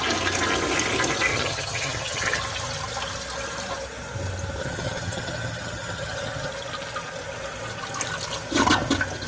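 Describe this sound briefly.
Toilet flushing.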